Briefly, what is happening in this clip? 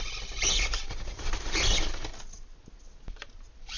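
Micro RC rock crawler (Axial AX24) climbing steps.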